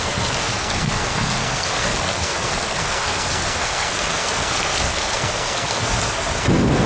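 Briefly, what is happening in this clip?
Steady rain falling.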